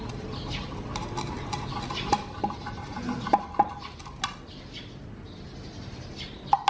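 Wooden chopsticks stirring and scraping an egg in a metal frying pan. Several sharp taps against the pan ring briefly, and one of the loudest comes just before the end.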